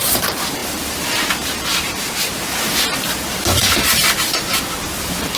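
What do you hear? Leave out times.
Plastic shampoo and shower-gel bottles set down one at a time on a wooden floor: light scattered knocks and clacks.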